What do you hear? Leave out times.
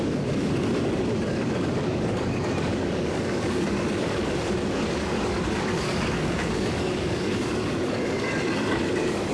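Intermodal freight train of double-stack container cars and trailer flatcars rolling past: a steady loud rumble of steel wheels on rail with clacking over the rail joints, and faint wheel squeal now and then.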